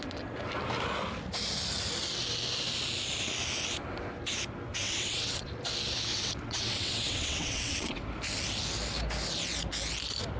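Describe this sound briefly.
Aerosol spray paint can fitted with the wide-stroke BIG Shotty ULTRA cap, hissing in long strokes with short breaks between them as paint is laid onto a wall.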